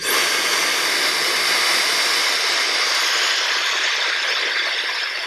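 Fentgo high-speed hair dryer with a 110,000 RPM brushless motor switching on: a short rising spin-up, then a loud, steady rush of air with a faint high whine.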